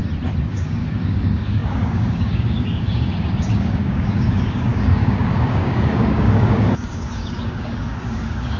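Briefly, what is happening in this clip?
Outdoor ambience: a steady low rumble with faint scattered bird chirps.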